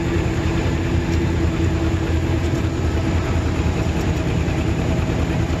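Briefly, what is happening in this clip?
John Deere 630's two-cylinder engine running steadily under load, pulling a finish mower, heard close to its upright exhaust stack.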